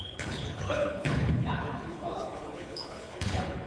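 A Faustball being struck with the arm and bouncing on a sports hall floor during a rally: a few sharp thuds echoing in the hall, the loudest about a second in.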